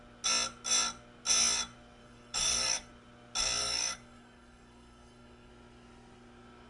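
Bench chainsaw-chain grinder with a CBN wheel grinding a saw-chain cutter tooth: six short grinding passes as the wheel is dipped onto the tooth, each a harsh, ringing grind, over the steady hum of the running motor. The passes stop about four seconds in, and the motor hums on.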